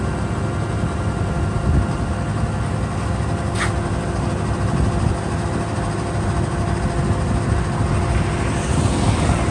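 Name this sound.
asphalt paver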